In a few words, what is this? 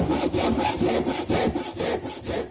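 hand saw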